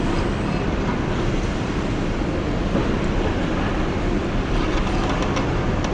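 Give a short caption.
Steady engine and hydraulic rumble of a long-reach demolition excavator gripping a section of concrete high-rise.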